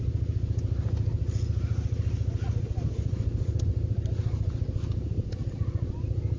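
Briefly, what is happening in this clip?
A steady low engine drone, with faint voices in the background.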